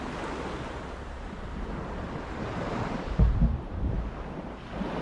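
Sea water washing and lapping, with wind noise on the microphone; a brief low thump about three and a half seconds in.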